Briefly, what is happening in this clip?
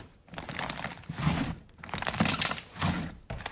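A hand squeezing and kneading a large lump of thick yellow slime.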